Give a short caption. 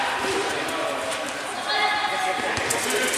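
A football being kicked and bouncing on a hard indoor court in a large hall.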